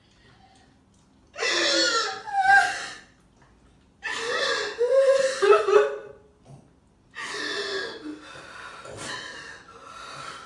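A woman sobbing in three bouts of gasping, wavering cries, with short quiet breaks between them.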